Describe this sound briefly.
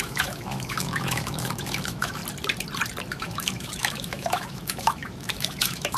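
Shallow paddling-pool water making small irregular splashes and drips as a pug stands and shifts its legs in it, over a faint steady low hum.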